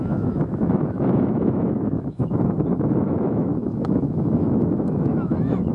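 Steady low rushing noise on the microphone with indistinct voices, and a few short rising-and-falling chirps near the end.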